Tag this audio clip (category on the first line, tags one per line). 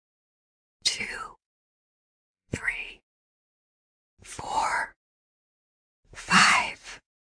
Speech > Solo speech
voice
english
female
whisper
number
counting
talk
speak
vocal